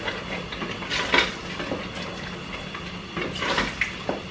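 A spoon stirring thick tomato stew in a stainless steel pot, with a few light scrapes and knocks against the pot about a second in and again near the end.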